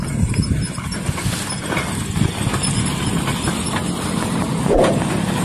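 Bullocks' hooves plodding on a dirt track as they pull a loaded cart, with the cart rattling along behind them. One sharp knock stands out about four and a half seconds in.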